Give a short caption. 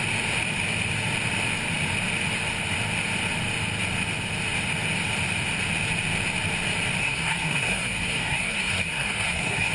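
Wind rushing over a roof-mounted camera, with the Honda Civic 1.5's engine running hard underneath, a steady drone at track speed.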